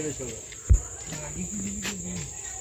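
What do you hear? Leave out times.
Insects droning steadily at one high pitch in the background.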